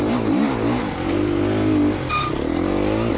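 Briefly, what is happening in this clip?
KTM EXC 250F dirt bike's four-stroke single-cylinder engine under way, its revs rising and falling continuously as the throttle is worked on and off.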